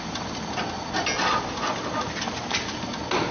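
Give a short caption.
Metal spatula scraping and clicking against barbecue grill grates as grilled fish burger patties are lifted off onto a plastic plate: a few irregular clinks and knocks.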